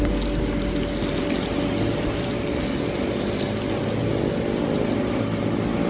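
Water showering steadily from the rose of a plastic watering can onto mulched soil around seedlings.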